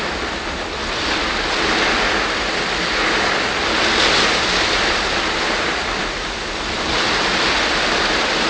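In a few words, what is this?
rain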